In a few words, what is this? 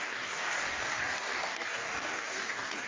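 audience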